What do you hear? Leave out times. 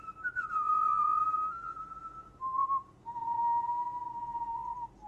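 A person whistling a slow tune.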